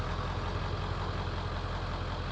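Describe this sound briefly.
A 1997 Ford F-350's 7.3 Powerstroke turbo-diesel V8 running at a steady idle as the truck is backed slowly into a shop bay.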